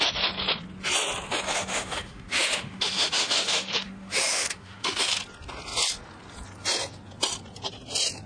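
Shovel scraping and digging into a pile of crushed gravel: a string of short scrapes with the stones crunching and rattling as each scoop is taken.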